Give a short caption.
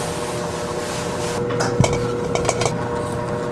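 Kitchen prep sounds from a small paring knife hulling fresh strawberries and the berries going into stainless-steel bowls.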